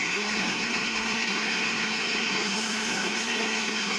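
Electric mixer grinder with a steel jar switched on and running at a steady speed, grinding blanched spinach to a paste without water, with a steady hum under the whirr.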